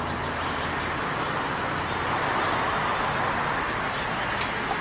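Steady outdoor street-side noise with faint high chirps of birds and insects, a low hum fading away in the first second, and one sharp knock about four seconds in.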